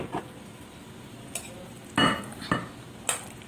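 Spoon knocking and scraping against glass bowls while potato salad is scooped from one bowl into another. There are a few sharp clinks with a short ring, the loudest about two seconds in.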